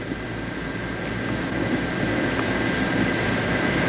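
Steady hiss and low hum of an old film soundtrack, with a faint high steady whine, slowly growing a little louder.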